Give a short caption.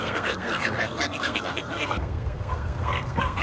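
Ducks quacking and giving honking calls, many overlapping.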